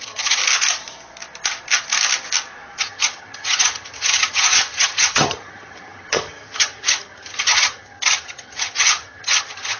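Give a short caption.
Alpha 2 speedcube being turned fast by hand.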